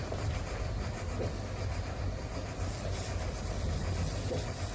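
Fishing boat's inboard engine running steadily under way, a constant low drone heard from inside the wheelhouse, with a few faint short squeaks.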